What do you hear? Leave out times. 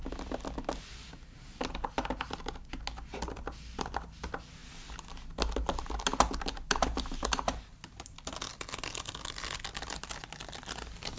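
Typing on compact keyboards with round, typewriter-style keycaps.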